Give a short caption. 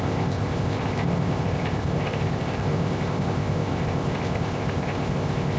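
A steady low engine drone that does not change, with a faint hiss of wind and water over it.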